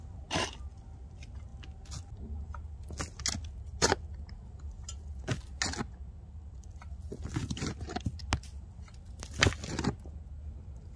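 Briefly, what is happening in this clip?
Crunches and scrapes of dry, stony soil and loose flat stones being worked by hand.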